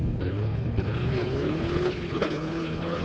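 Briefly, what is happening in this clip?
Off-road truck engine revving, its pitch rising and falling.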